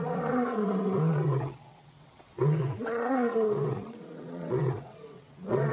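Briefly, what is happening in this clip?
Lion roaring bout.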